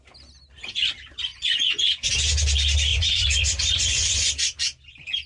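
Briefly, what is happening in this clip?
Budgerigar calling in a nest box.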